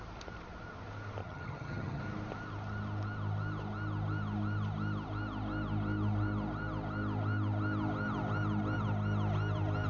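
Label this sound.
siren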